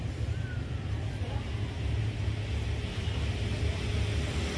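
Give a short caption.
Street traffic dominated by a steady low motor rumble.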